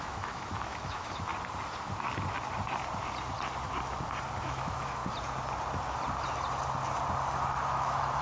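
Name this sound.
horse hooves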